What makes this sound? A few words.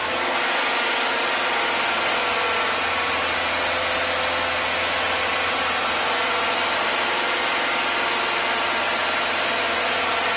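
car engine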